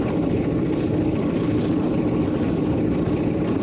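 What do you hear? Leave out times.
EMD 567-series two-stroke, Roots-blown locomotive diesel running steadily under way, heard close up from on top of the moving locomotive.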